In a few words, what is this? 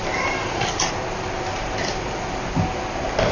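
handling noise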